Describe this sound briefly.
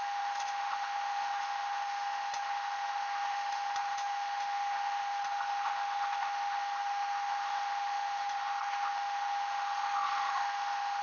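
A steady high-pitched whine with scattered light clicks and ticks of small screws and plastic parts being handled as a drone's top cover is taken apart.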